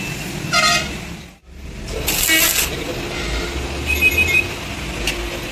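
A steady low machine rumble, with a short squeak about a second in and a louder, harsher squeal about two and a half seconds in. The sound drops out for a split second between them.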